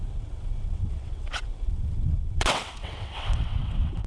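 A single handgun shot about two-thirds of the way in, sharp and sudden, with a short echo trailing after it.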